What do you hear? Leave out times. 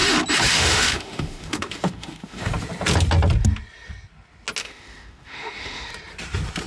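Cordless drill/driver backing out screws in short runs, with clattering and handling noise between them.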